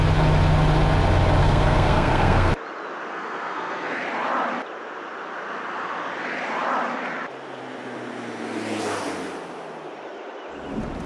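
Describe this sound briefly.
Car engine sounds edited together in several pieces with abrupt cuts: an engine revving and running.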